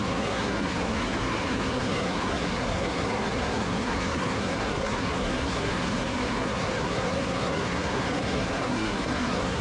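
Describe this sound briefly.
Car wash dryer blowers running: a loud, steady rush of air with a constant whine.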